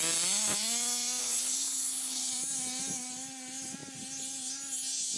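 Two-stroke petrol engine of a large-scale Baja-type RC buggy, revved up and down a couple of times, then held at a steady high pitch about half a second in as the buggy speeds away. It grows slowly fainter and drops off near the end.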